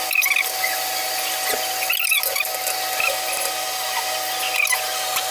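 Grated cassava being wrung out in a wet cloth over a metal bowl: short, scattered squelching and rustling sounds as the hands squeeze the cloth.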